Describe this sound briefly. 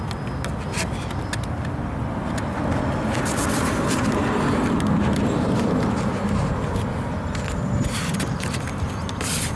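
Handling noise.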